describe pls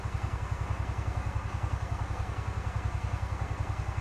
Sound effects > Other mechanisms, engines, machines
Động Cơ 8
Engine for big wood saw. Record use iPhone 7 Plus 2025.05.28 15:32
gasoline, engine, motor, piston